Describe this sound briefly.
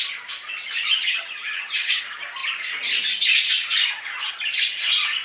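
A flock of budgerigars chattering, many overlapping chirps and calls at once.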